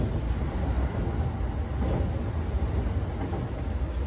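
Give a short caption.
Electric commuter train of the Chūō-Sōbu Local Line running on the rails, heard from inside the front car.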